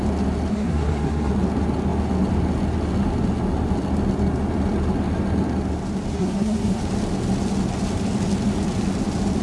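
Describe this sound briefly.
Steady in-cabin driving noise of a BMW 6 Series Gran Turismo cruising at constant speed: a low engine hum and road rumble.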